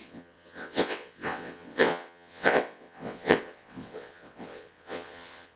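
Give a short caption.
Shipping box and its packaging being handled and opened by hand: irregular knocks, scrapes and short tearing or rustling sounds.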